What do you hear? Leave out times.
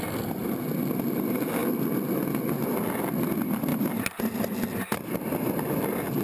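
Skateboard wheels rolling over pavement, heard from right beside the truck under the deck: a loud, steady rumble that briefly drops out a few times.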